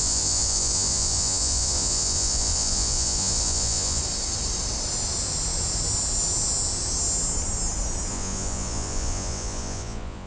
Soundscapes > Nature
Cicadas Close
Field Recording of some close cicadas
Bug, Natural, Recording, Nature, Day, Cicada